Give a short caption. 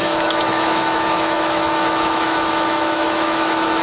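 Steady machinery hum aboard a ship, with a constant pitched drone over a noisy rush and wind on the microphone.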